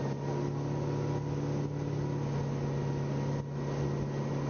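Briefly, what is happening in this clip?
Tow boat's engine running steadily at speed, a constant low drone with a thin high whine, over the rush of wind and churning water.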